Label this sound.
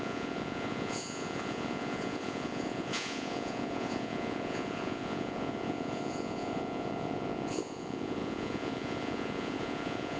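factory machinery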